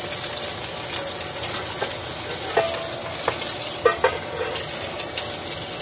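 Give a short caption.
Ribeye steak sizzling steadily as it sears in a hot frying pan.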